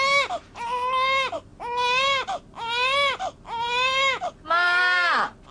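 Newborn baby crying: six wails in a steady rhythm about a second apart, each dropping in pitch at the end, the last one loudest. The family believes the crying may be hunger because the mother has too little milk.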